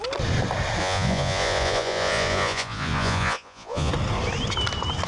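Skateboard wheels rolling over concrete, with several sharp clacks and knocks of boards hitting the ground and rail. The loudest crack comes about two-thirds of the way through, just before the sound drops out for a moment.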